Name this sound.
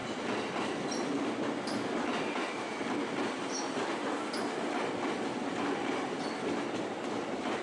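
train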